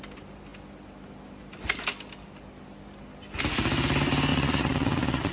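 2006 Yamaha YZ450F four-stroke single-cylinder dirt bike engine being kick-started. It catches about three and a half seconds in and then runs loudly and steadily.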